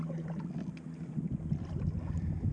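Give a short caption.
Wind buffeting the microphone over a steady low hum, with scattered light clicks and knocks.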